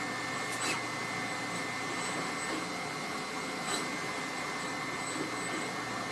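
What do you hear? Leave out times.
Fuji NXT SMT pick-and-place machine running at low speed with its H01 head.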